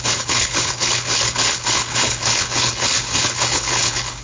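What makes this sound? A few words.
rune pouch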